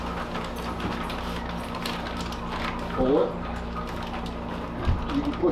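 Steady low hum and room noise with light handling sounds, a brief murmur of a voice about two and a half seconds in, and talk starting near the end.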